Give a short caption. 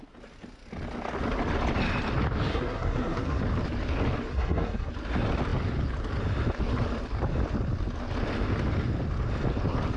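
Wind buffeting the microphone and the mountain bike's tyres rumbling and rattling over a dirt trail at speed.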